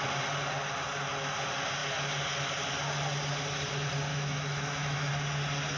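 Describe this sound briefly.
Grumman E-2C Hawkeye's two Allison T56 turboprop engines running on the ground with the propellers turning. Steady propeller drone with a strong low hum under a broad turbine hiss.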